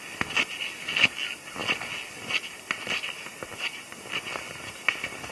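Skis scraping and crunching over snow as a skier moves away: irregular light clicks and scrapes that grow fainter.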